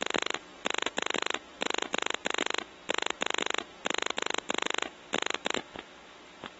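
Harsh bursts of hiss-like noise that switch on and off in the rhythm of talking, in place of a voice: speech audio so corrupted that no words come through. The bursts stop about five and a half seconds in, leaving near silence with a couple of faint ticks.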